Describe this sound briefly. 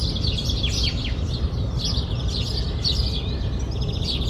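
Outdoor birdsong: many small songbirds chirping and trilling in quick high phrases over a low rumble of wind.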